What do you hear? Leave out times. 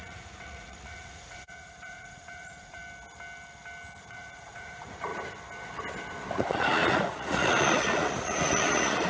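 A Keio Line electric commuter train passes over a level crossing.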